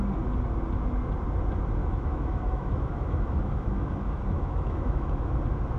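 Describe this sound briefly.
Steady road and tyre noise of a car driving at highway speed, heard inside the car's cabin.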